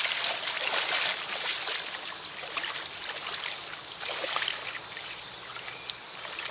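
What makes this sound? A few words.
water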